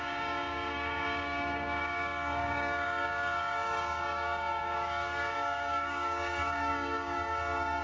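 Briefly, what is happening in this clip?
Air horn of two Ferromex diesel locomotives sounding continuously over the low rumble of their engines.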